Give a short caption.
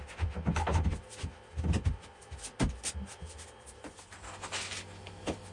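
A sheet of MDF knocked and scraped as it is laid and shifted on a CNC machine's bed.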